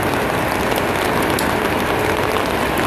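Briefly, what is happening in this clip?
Steady rain falling on garden foliage, with many separate drops hitting the leaves as sharp ticks over an even hiss.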